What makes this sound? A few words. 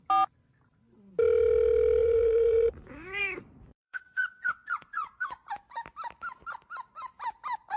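puppy whimpers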